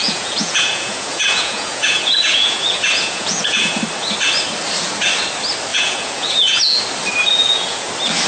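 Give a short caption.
Japanese green woodpecker calling.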